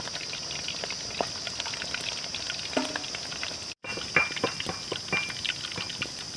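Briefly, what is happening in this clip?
Catfish pieces sizzling and crackling as they deep-fry in hot oil in an iron kadai.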